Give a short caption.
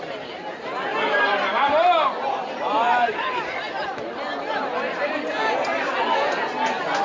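Indistinct chatter and calls of many voices around a football pitch during open play, with a few brief sharp knocks.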